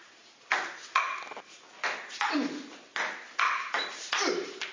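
Table tennis ball being hit back and forth in a rally: a string of sharp ball clicks from paddle strikes and table bounces, about one every half second, each with a short ring.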